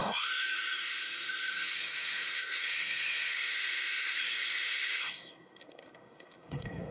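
Small handheld electric vacuum pump drawing the air out of a vacuum storage bag through its valve. It starts with a quickly rising whine that settles into a steady pitch with a hiss of rushing air, then is switched off about five and a half seconds in and winds down. A couple of sharp clicks come about a second later.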